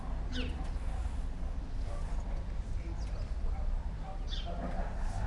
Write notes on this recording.
man working a hammer, trying to shatter wall of an old garage. he gives up after a few hits. a group of man talking behind the fence. (roland r-07)